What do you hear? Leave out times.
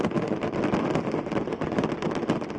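Aerial fireworks display.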